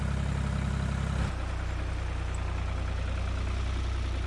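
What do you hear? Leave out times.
Tractor engines running steadily.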